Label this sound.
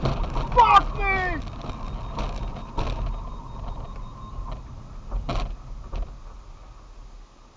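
car interior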